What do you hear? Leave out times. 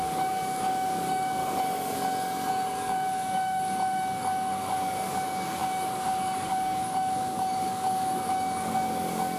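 Railway level-crossing warning alarm sounding without a break on one steady high tone, while an electric commuter train runs through the crossing with a rolling rumble underneath.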